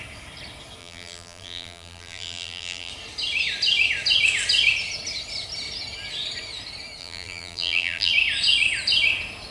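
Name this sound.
songbird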